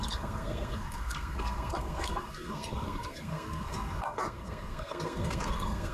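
Two people eating rice and fish with their hands: moist chewing and lip-smacking, with a few short sharp clicks, the loudest about four seconds in.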